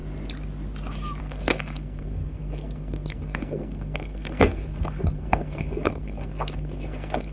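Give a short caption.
Close-miked eating: bites into a toasted flour-tortilla chicken fajita wrap and a pickled cucumber, with irregular crunching and chewing clicks. A steady low hum runs underneath.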